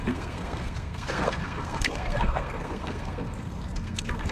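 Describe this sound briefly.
Kayak being paddled: irregular splashes and drips of water from the paddle strokes and water lapping at the hull, over a steady low rumble.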